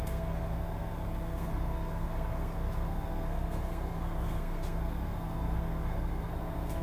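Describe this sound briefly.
Volvo DH12 12-litre straight-six diesel of a Volvo B12BLE bus idling steadily in neutral, heard from the driver's cab.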